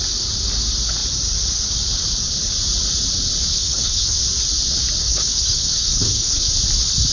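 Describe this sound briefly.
A steady chorus of insects, a dense high buzz that grows gradually louder, over a low rumble of wind on the microphone.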